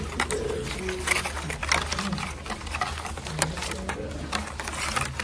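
Black ash basket splints clicking and rustling as they are bent and woven by hand: an irregular run of light clicks and scrapes over a steady low room hum.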